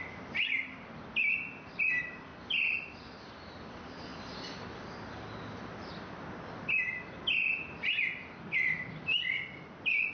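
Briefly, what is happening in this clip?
Sabiá thrush singing.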